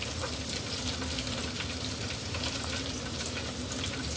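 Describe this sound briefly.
Hot oil sizzling and crackling in an electric deep fryer as breaded corn on the cob fries, with a steady low hum underneath.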